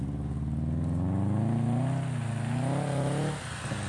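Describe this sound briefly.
Subaru Impreza WRX STI's turbocharged flat-four engine accelerating hard while towing a box trailer.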